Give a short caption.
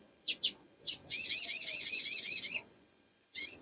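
Caged female olive-backed sunbird calling, the calls of a female in breeding condition.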